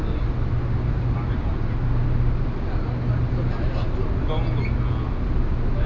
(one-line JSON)
{"title": "Changning District, Shanghai - Line 11(Shanghai Metro)", "date": "2013-11-23 15:54:00", "description": "from Xujiahui station to Jiangsu Road station, Crowd, Binaural recording, Zoom H6+ Soundman OKM II", "latitude": "31.21", "longitude": "121.43", "altitude": "7", "timezone": "Asia/Shanghai"}